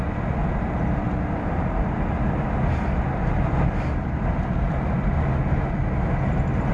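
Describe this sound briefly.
Inside a moving car at road speed: steady tyre and road noise with a low, even engine drone.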